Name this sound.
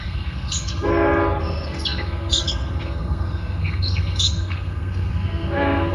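train horn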